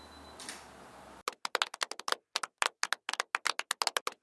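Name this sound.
clicks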